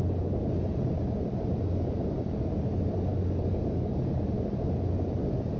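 Steady low drone inside the cabin of a Boeing 737-800, the engines and airflow heard through the fuselage, with a constant low hum beneath.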